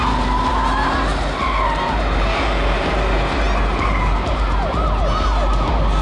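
Several police sirens wailing at once, switching to a quicker up-and-down yelp about four and a half seconds in, over a steady low rumble of city traffic.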